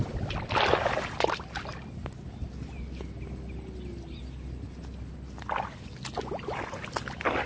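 Bare feet splashing and squelching through wet mud and shallow water: a few quick sloshing steps about half a second in, then more near the end.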